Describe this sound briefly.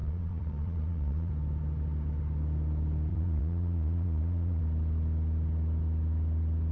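Mitsubishi Lancer Evolution VIII's turbocharged 4G63T four-cylinder engine and road noise, heard inside the cabin while driving.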